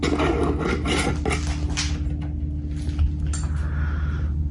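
A silver metal screw-top lid being twisted onto a plastic jar of shredded truck mulch. Several light clicks and scrapes come in the first two seconds, then it goes quiet.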